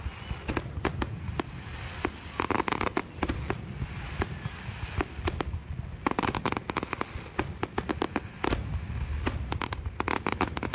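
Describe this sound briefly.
Aerial fireworks display: many sharp shell bursts in quick succession over a continuous deep rumble.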